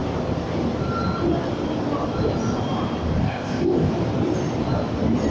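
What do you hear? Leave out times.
Meitetsu 3150 series electric railcars rolling along the track as they are towed in delivery, with a steady rumble of wheels on rail. A few brief, faint squeals come through.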